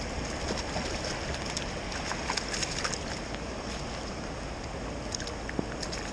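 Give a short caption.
Steady rush of a fast, high-running spring-fed trout stream.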